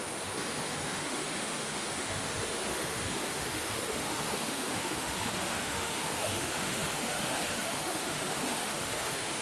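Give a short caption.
Water of a small waterfall rushing and splashing steadily over rocks.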